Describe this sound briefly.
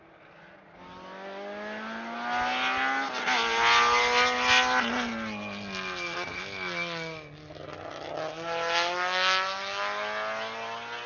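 Rally car engine coming in loud at full throttle, its pitch climbing several times with sharp drops between as it shifts up through the gears.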